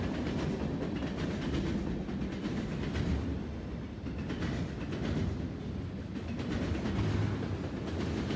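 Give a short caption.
Freight cars of a long mixed freight train rolling past close by, with boxcars, autoracks, tank cars and covered hoppers. Their steel wheels make a steady rumble on the rail, with repeated clicks as they pass over the track.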